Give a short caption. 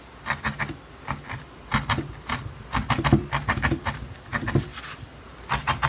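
Felting needle stabbing wool into a foam felting pad: runs of quick, sharp ticks with short pauses between them, as curled wool hair is needled onto a doll's head.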